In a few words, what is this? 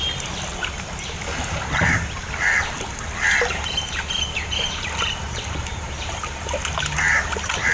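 bird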